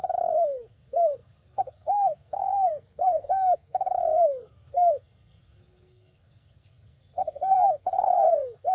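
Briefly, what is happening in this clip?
Spotted dove (tekukur) cooing.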